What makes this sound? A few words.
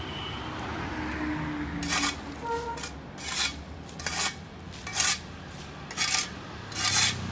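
dustpan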